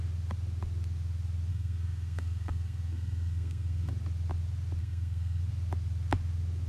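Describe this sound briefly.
Steady low hum with faint clicks scattered through it.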